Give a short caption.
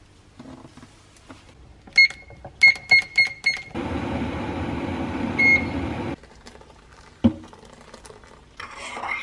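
Capsule espresso machine: clicks as its lever is worked and a capsule goes in.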